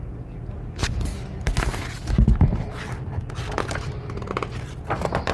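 Pages of a large picture book being handled and turned: a run of papery rustles and soft knocks starting about half a second in, loudest about two seconds in.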